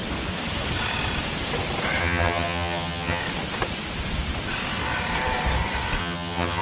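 Outdoor ambience: a steady hiss with several short, repeated animal calls.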